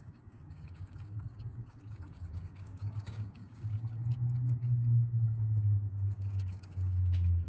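Dog gnawing and chewing on a chew treat held in a hand: wet smacking and small crunching clicks. From about halfway in, a loud low rumble joins in and stays to the end.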